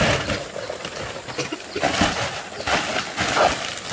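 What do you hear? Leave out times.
Plastic sacks of bamboo shoots being handled and lifted, rustling and crinkling in irregular bursts.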